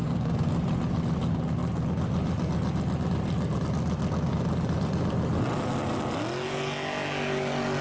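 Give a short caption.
Drag racing cars' engines at the starting line.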